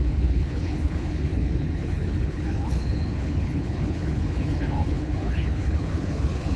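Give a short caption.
Freight cars rolling slowly past at close range.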